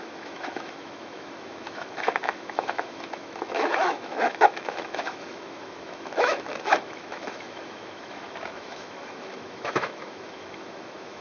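Zipper of a molded airfoam game-controller pouch being run along its curved edge in several short rasping bursts, with handling of the case. A single short knock near the end.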